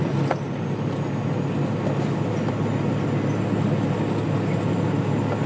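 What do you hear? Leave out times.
Tractor-trailer's diesel engine and tyre and road noise heard inside the cab while driving at steady speed: a constant drone.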